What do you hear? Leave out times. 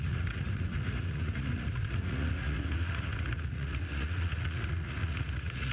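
Race truck engine running hard at racing speed, rising in pitch again and again as it accelerates, over a heavy, steady rush of wind and track noise on the onboard microphone.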